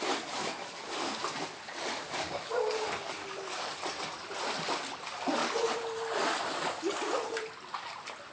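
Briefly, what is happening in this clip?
Pool water splashing and lapping as a baby in a swim ring paddles with her arms.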